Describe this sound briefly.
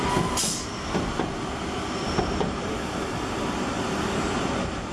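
Southern Class 377 Electrostar electric multiple unit moving past at low speed alongside the platform, its wheels and running gear making a steady rumble.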